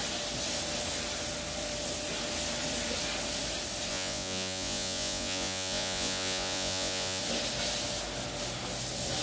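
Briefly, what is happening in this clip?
Belanger car wash tunnel running: a steady hiss of water spray with cloth brushes rubbing, over a faint steady tone.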